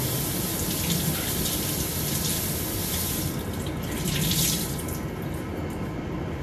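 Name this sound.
running water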